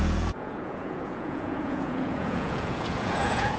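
A car driving up and slowing to a stop, with a short loud low tone at the very start and a brief rising squeal of brakes near the end.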